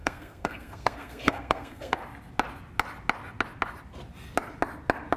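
Chalk writing on a blackboard: a quick, irregular run of sharp taps, about three a second, with faint scratches between them.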